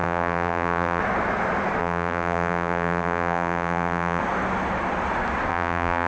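Steady noise of a bicycle being ridden, with tyres rolling on the path and wind rushing over the microphone, and a faint steady hum underneath.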